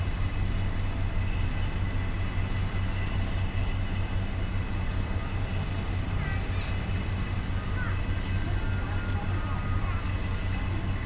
Building Construction, Next to the construction site, birds, traffic sound
Bade District, Taoyuan City, Taiwan